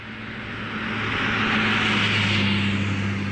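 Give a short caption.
An old Jaguar car driving past.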